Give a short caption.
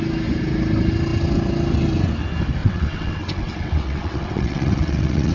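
Engines of Polaris side-by-side utility vehicles running as they drive across the sand.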